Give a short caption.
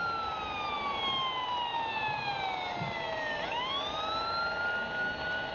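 Wailing siren of an RC model fire truck's sound system.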